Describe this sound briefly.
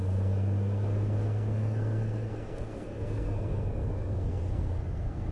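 Honda GL1800 Gold Wing's flat-six engine heard from the saddle while riding.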